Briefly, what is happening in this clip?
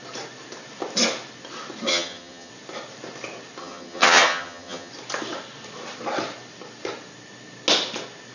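Hands clapping, slapping and brushing against each other and the body while signing: a scatter of short, irregular smacks and clicks.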